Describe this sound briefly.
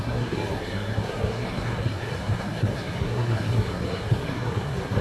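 Indistinct, murmured voices over a steady low rumble.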